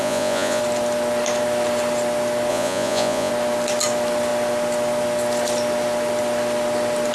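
A few faint, scattered clicks and taps of small metal tools being handled, the loudest a small knock about half a second before the end, over a steady electrical hum.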